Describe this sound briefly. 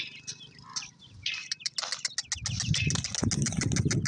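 Francolin chicks giving short, high peeping calls.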